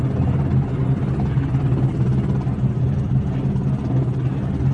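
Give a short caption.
RAF Westland Sea King helicopter running loud and steady, a rotor beat and a low steady hum under a dense rushing hiss.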